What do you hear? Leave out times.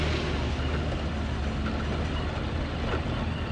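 A vehicle driving along an unpaved road.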